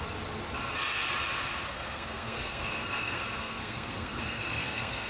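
Steady running noise of CNC router machinery: a constant hiss with a high whine that comes and goes, and a brief louder rush of hiss about a second in.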